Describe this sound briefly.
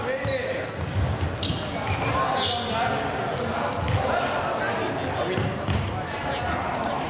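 Handball game on a hardwood gym floor: the ball bouncing, shoes squeaking in short high chirps, and players calling out, all echoing in a large gymnasium.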